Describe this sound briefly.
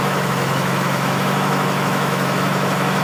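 1988 Trackmobile 95TM railcar mover's Detroit Diesel engine idling steadily.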